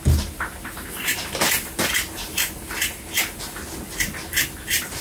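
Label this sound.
potato scraping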